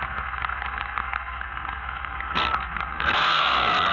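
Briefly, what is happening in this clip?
Off-road racing buggy engines on the starting grid, first running steadily.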